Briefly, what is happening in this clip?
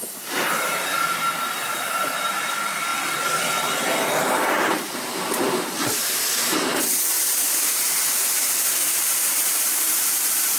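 Truck-mounted hot-water extraction carpet-cleaning wand working a carpet: vacuum suction rushing through the wand.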